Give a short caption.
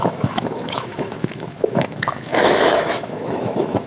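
Close-miked chewing and biting of fried chicken: many small wet mouth clicks and smacks.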